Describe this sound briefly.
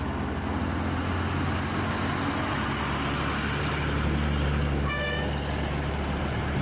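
Diesel engines of heavy buses pulling slowly around a hairpin bend.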